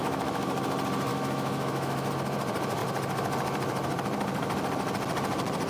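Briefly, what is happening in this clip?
Robinson R44 Raven I helicopter running at lift-off power.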